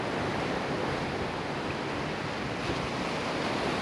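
Gulf surf breaking and washing up a sandy beach: a steady rush of waves.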